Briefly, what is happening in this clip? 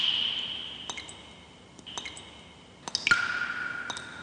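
Water drops falling into water, each plop with a short ringing pitch that fades away.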